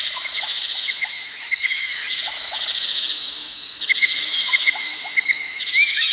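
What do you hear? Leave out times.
Tropical rainforest ambience: a steady high insect buzz.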